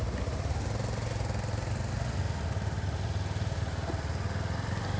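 Motorcycle engine running at low revs with a steady low throb as the bike rolls slowly forward.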